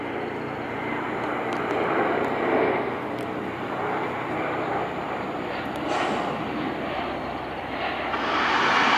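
Embraer E170 jet airliner's twin turbofan engines running as it lands, a steady engine noise that grows louder from about eight seconds in.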